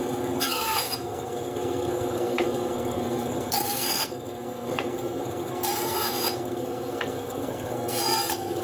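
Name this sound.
bandsaw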